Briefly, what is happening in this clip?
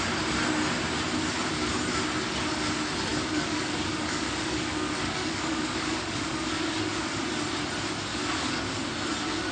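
Freight train tank wagons rolling past on the rails: a steady rolling noise of steel wheels on track, with a constant low hum running through it.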